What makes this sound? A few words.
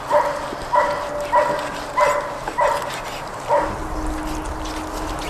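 dog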